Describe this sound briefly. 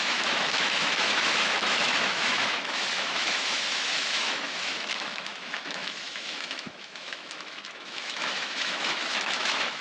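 Large black polyethylene film sheet rustling as it is dragged and spread out.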